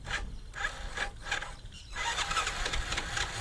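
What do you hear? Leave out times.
Hero Passion Pro motorcycle's single-cylinder four-stroke engine running as the rider works the throttle.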